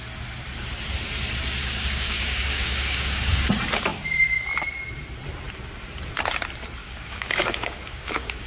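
Pneumatic nozzle vacuum packer (VS-450ES-D) drawing air out of a nylon vacuum bag: a hiss that grows louder over a steady low hum, cut off about three and a half seconds in by a thump as the cycle ends. A brief high-pitched tone follows, then clicks and crinkling of the plastic bag being handled.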